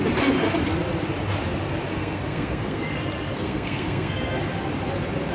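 Steady low rumbling room noise of a restaurant, with a few faint clinks.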